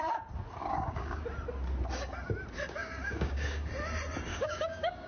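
A dog whining in short rising whimpers, which come more often toward the end.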